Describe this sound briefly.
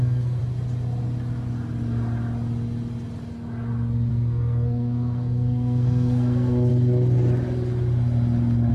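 Propeller airplane passing.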